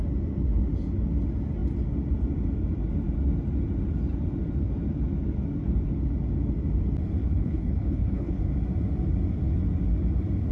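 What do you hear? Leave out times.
Boeing 737 jet engines heard from inside the passenger cabin, a steady low rumble while the plane taxis.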